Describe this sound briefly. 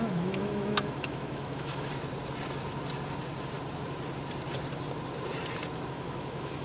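Car engine idling, heard from inside the cabin as a steady low hum.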